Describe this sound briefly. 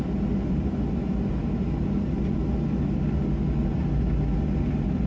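Steady low rumble in the cabin of a Boeing 737-700 taxiing, from its CFM56-7B engines at taxi power and the wheels rolling along the taxiway, with a couple of brief faint knocks.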